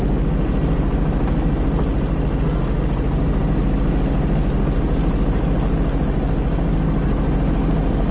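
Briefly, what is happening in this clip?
Helicopter running steadily, a continuous low drone of rotor and engine.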